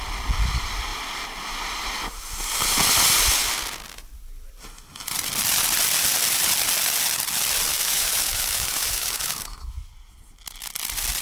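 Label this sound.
firework fountain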